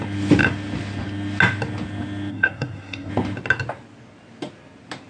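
Front-loading washing machine tumbling a load of jackets: a steady motor hum with sharp clicks and knocks from the tumbling load about once a second. The hum and the tumbling stop about three and a half seconds in, as the drum pauses in the wash cycle, leaving only a couple of faint clicks.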